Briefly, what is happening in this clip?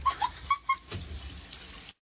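Top-loading washing machine: a low hum.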